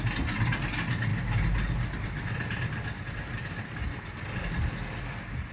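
Road traffic: a passing motor vehicle, its engine and tyre noise fading away toward the end.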